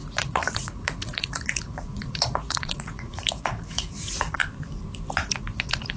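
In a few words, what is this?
face massage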